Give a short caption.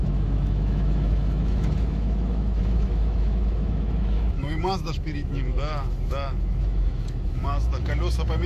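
Cabin noise inside a modified UAZ Patriot on the move.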